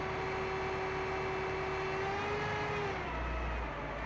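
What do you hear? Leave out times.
Quadcopter drone's motors and propellers whining steadily, with several tones at once.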